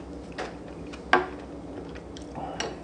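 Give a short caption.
A person eating close to the microphone: biting and chewing, with two longer noisy bursts of mouth sound and small clicks.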